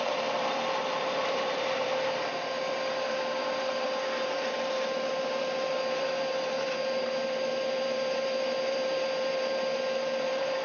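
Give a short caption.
Bandsaw running with a dust extractor, a steady hum with a held whine, as its blade cross-cuts thin discs off a pine broomstick handle.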